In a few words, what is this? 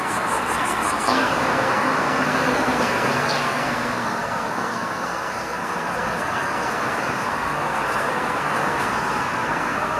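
insect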